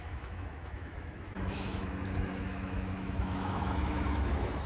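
Light, irregular clicks and taps of hands working on a downspout and its diverter fitting. A low steady hum comes in about a third of the way through.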